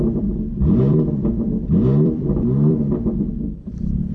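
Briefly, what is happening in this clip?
BMW M3 F80's twin-turbo inline-six with an M Performance exhaust, heard from inside the cabin: a quick series of throttle blips while stationary.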